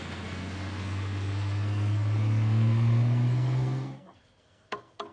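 Four-wheel-drive vehicle's engine running as it drives along a dirt track, its pitch slowly rising as it grows louder, cut off suddenly about four seconds in. Two short clicks follow.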